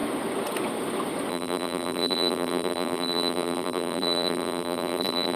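Steady road and engine noise inside a moving truck's cab at highway speed. From about two seconds in, a short high double beep repeats about once a second.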